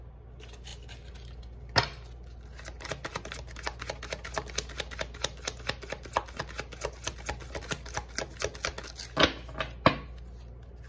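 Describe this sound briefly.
A deck of oracle cards being shuffled by hand.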